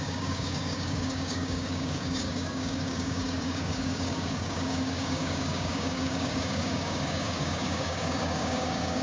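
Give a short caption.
Yanmar combine harvester running steadily as it cuts rice: a continuous engine drone with the machine's threshing and cutting clatter, unchanged throughout.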